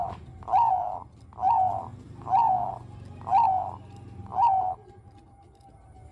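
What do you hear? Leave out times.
Zebra dove (perkutut) cooing. Three short phrases each open with a rising note and break into a fast run of clipped coos.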